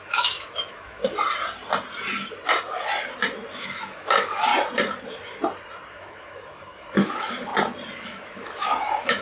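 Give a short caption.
Long steel ladle stirring hot milk in a stainless steel pot, clinking and scraping against the pot at irregular intervals, as lemon juice is stirred in to curdle the milk for paneer.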